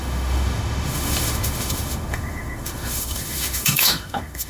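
Low handling rumble as the axle shaft is turned by hand, then a few sharp metal clicks about four seconds in, and one more near the end, as the ratchet and socket go back onto the next flange bolt.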